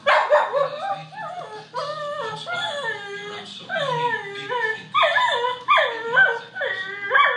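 Shetland sheepdog whining and yipping in a quick string of high calls, about one a second, each falling in pitch: excited at the dogs on a television dog show.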